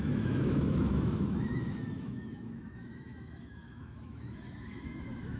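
Steel roller coaster train running along its track, a loud rumble that swells about half a second in and then slowly fades, with a faint whine above it.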